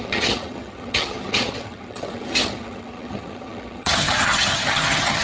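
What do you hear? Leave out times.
A dog squirming on a bath mat.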